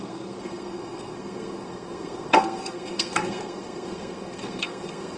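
A few light, sharp metal clicks and ticks, the loudest about two seconds in, from safety wire being worked around the oil mist lubricator's mounting bolts, over a faint steady hum.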